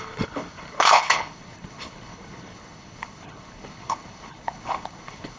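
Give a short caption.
Nerf Modulus Ionfire spring-powered dart blaster being primed and fired.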